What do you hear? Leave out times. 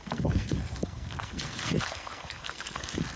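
Bare feet and hands squelching and splashing in shallow muddy water.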